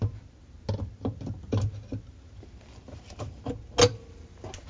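Scattered light clicks and knocks of a dishwasher chopper assembly's metal blade and screen being seated in the plastic pump housing and a wrench being pulled out, with one sharp click about three and a half seconds in that rings briefly.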